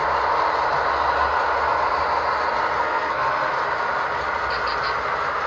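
HO scale model freight train rolling past on the track, a steady whir and rumble of wheels and motor, with a quick run of light clicks about four and a half seconds in.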